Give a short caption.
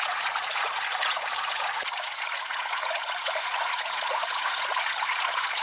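Water pouring steadily from a pipe and trickling into a small pond.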